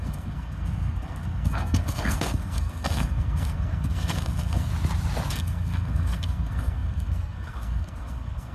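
A Great Dane puppy bounding across grass: scattered thuds and footfalls from its paws, over a steady low rumble.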